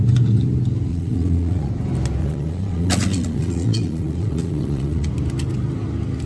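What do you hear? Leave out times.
Scattered light clicks and clinks of copper wire being unwound from a toroidal transformer core, over a steady low rumble that is the loudest sound throughout.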